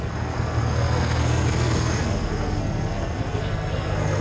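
Vintage tractor engines running steadily as tractors drive past one after another, the low engine note swelling over the first second or so as one passes close by.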